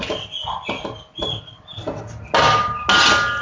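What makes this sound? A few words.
spatula and wok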